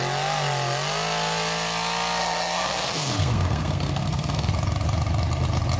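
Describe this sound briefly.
Formula Offroad hill-climb buggy's engine revving hard on a steep sand climb, the pitch repeatedly rising and falling as the throttle is worked.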